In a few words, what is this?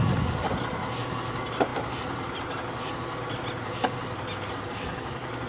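vehicle engine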